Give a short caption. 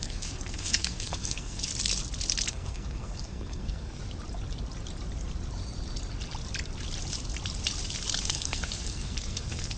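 A raccoon paddling and splashing in a garden rock fountain, over the steady pouring and trickling of the fountain's water.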